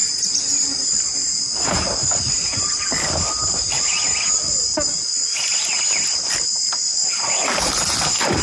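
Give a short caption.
Steady high-pitched chorus of insects such as crickets, with scattered short noises over it.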